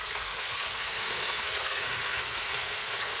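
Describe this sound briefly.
Bacon sizzling steadily in hot grease on an electric griddle as raw strips are laid on.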